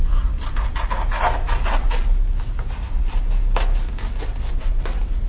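Large scissors cutting through a sheet of leatherette, with crisp snips and rustling of the material. The snips come thick and fast in the first half, then a few single ones follow.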